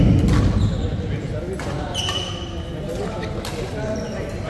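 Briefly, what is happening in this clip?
Badminton rackets striking a shuttlecock in a rally, sharp hits ringing in a large sports hall, with voices in the background.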